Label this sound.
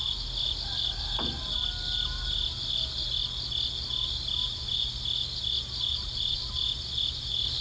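insects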